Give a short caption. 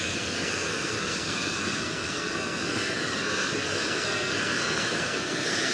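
Jet turbine whine of a Boeing 737-800 during pushback, heard from the tug at the nose gear, over a steady rumble.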